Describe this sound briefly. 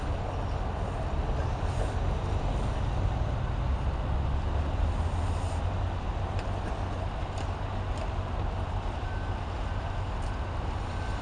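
Steady low rumble of idling vehicle engines and road traffic.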